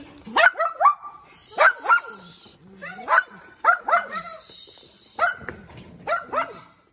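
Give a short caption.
A dog barking.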